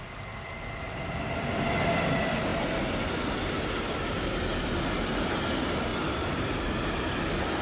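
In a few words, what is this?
freight train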